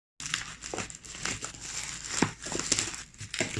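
Black plastic bubble-wrap mailer crinkling and crackling as it is cut open with scissors, with irregular sharp crackles. Starts abruptly about half a second in.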